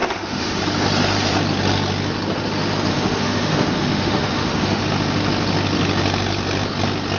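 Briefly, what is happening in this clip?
Mahindra EarthMaster SX backhoe loader's diesel engine running.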